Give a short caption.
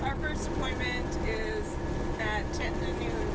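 Steady drone of a semi truck's diesel engine and tyre noise heard inside the cab at highway speed.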